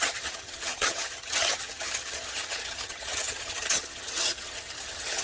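Tissue paper crinkling and rustling in uneven crackles as it is peeled open and unfolded by hand, with a sharper crackle about three and a half seconds in.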